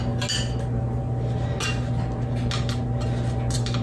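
Light scattered clicks and clinks of a set of measuring spoons being handled, over a low steady hum.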